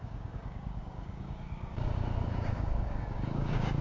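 Motorcycle engine running at low speed with a steady low pulsing rumble, louder from about halfway through as the bike picks up.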